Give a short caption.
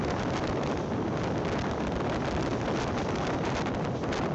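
Wind buffeting a microphone held out of the window of a fast-moving Pakistan Express passenger coach, over the steady running noise of the train on the track.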